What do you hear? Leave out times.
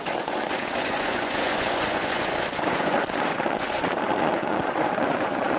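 A long string of Chinese firecrackers going off in a continuous, dense, rapid crackle, with no break.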